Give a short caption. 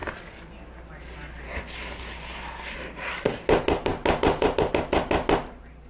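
Electric hand mixer's beaters knocking rapidly against a plastic mixing bowl as cream cheese and sugar are blended.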